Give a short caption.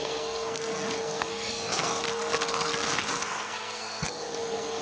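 Vacuum cleaner running with a steady motor whine as its hose nozzle sucks up a pile of dry crunchy debris, with the bits crackling and clicking as they rattle up the hose. The whine wavers a couple of times as the nozzle digs into the pile.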